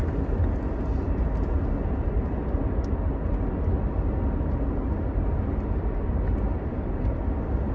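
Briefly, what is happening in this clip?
Steady low rumble of a car's engine and road noise heard from inside the cabin while the car is driving.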